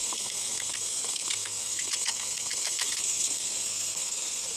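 A goose's bill nibbling and pecking at a rubber clog: a quick, irregular run of sharp clicks for about three seconds, which then stops, over a steady hiss.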